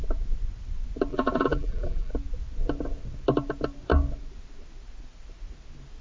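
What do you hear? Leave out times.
Low wind rumble on the gun-mounted camera's microphone.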